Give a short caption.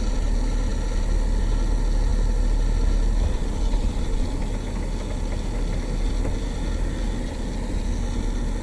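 Cabin noise inside a 2019 Mercedes-Benz G-Class driving on a dirt track: a steady low rumble of engine and tyres.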